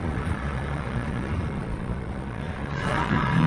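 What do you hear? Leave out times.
Vintage Polaris TX340 snowmobile's two-stroke engine running.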